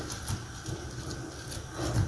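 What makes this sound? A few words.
dough handling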